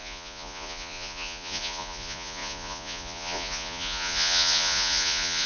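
Baking soda and vinegar reacting, the foam fizzing with a fine crackling hiss that grows louder about three and a half seconds in.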